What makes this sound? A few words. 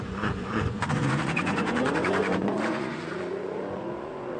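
car engine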